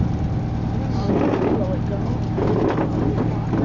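Tour boat's engine running with a steady low hum, and people's voices talking over it from about a second in.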